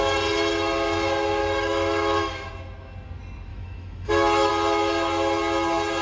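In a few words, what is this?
train horn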